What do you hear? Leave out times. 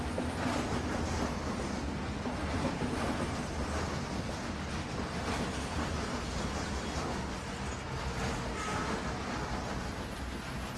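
Container freight train's flat wagons rolling past close by: a steady rumble of steel wheels on the rails with repeated clacks.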